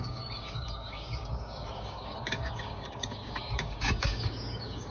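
Scattered faint clicks and light metal taps as a C-clip and pin are worked out of the aluminium antenna-mount arm and the tubing is pulled free.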